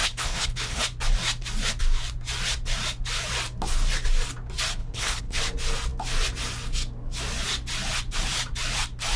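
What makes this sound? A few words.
paintbrush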